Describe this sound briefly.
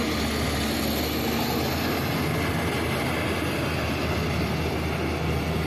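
Heavy diesel earthmoving machinery working close by: a crawler bulldozer's engine runs steadily under load as it pushes soil, and a dump truck's engine runs as well.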